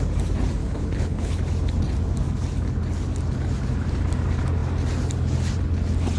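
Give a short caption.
Steady low drone of idling lorry and car engines.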